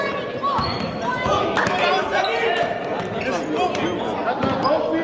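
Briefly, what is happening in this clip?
A basketball being dribbled on a hardwood gym floor, with repeated bounces echoing in the large hall, among short squeaks of sneakers on the court and players' voices.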